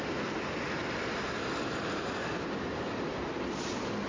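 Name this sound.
freight train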